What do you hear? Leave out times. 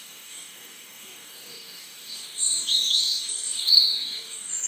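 Birds chirping and twittering in high-pitched bursts.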